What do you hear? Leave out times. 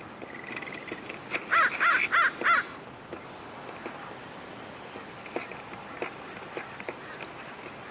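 A crow cawing.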